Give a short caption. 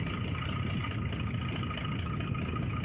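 Borewell-cleaning air compressor's engine running steadily, a loud continuous drone with hiss.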